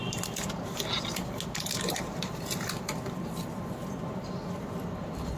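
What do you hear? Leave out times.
Clear plastic wrapper crinkling as a small cardboard jigsaw puzzle is pulled out of it.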